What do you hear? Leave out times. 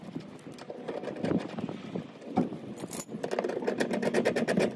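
Tongue-and-groove pliers working a threaded fitting on black iron gas pipe.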